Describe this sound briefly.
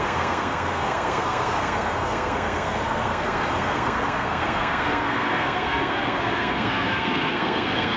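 Steady, loud outdoor airport noise: the roar of jet engines on the airfield mixed with traffic.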